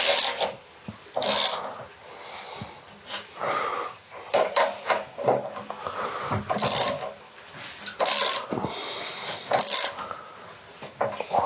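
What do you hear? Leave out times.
Hand tools and metal parts being worked on a moped's front fork as screws are turned in: a string of irregular short scrapes, clicks and rattles.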